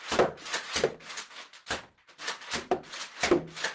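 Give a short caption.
Sheet Storm toilet-paper blaster worked and fired over and over, shooting wet toilet-paper wads.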